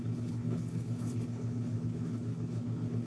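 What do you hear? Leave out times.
A steady mechanical hum with an even pulsing, like a motor running.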